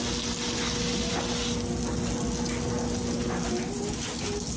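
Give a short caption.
Steak sizzling as it sears in a hot frying pan, with a few sharp clicks of metal tongs against the pan as the meat is turned.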